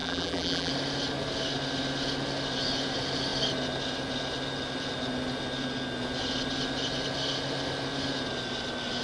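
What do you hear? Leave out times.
An FPV model aircraft's motor and propeller heard from on board.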